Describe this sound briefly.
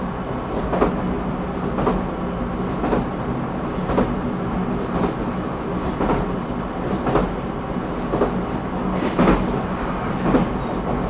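Running sound heard inside a JR Kyushu 813 series electric multiple unit's motor car, MoHa 813-1003, under way at speed.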